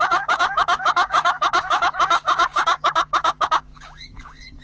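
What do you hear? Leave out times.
Southern red-billed hornbill calling.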